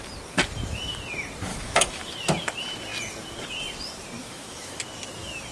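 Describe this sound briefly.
Small birds calling with short, repeated falling chirps over faint outdoor background noise.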